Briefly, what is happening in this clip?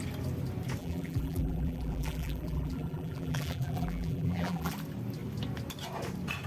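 Water poured into a steel wok of simmering pork and soy sauce, while a metal ladle scrapes and clinks against the wok as it stirs.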